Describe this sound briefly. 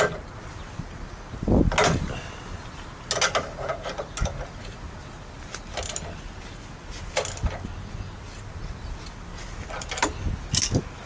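Metal hand tools and fasteners clicking and knocking.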